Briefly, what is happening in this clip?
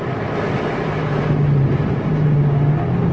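Turbocharged 2002 Hyundai Tiburon's 2.0-litre four-cylinder engine working hard on a track lap, heard from inside the cabin.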